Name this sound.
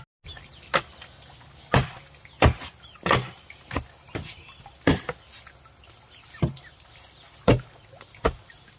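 chopping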